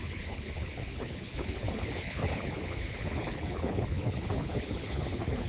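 Wind buffeting the microphone, a steady low noise that flutters unevenly, over small waves washing onto a sandy shore. No bird calls stand out.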